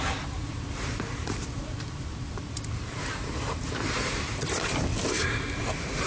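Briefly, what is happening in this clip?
Handling noise from a scan-tool tablet being moved, set in place and tapped: scrapes, knocks and taps in a few short clusters, over a low steady hum.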